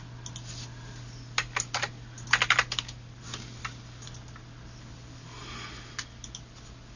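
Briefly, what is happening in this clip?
Computer keyboard being typed on in short irregular bursts of key clicks, with pauses between them, while logging in to an online account.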